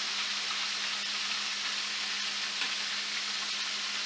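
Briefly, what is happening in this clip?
Cornmeal-breaded catfish fillets frying in hot oil in a stainless steel skillet: a steady sizzle.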